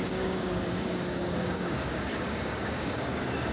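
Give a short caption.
Steady rumble of motor traffic.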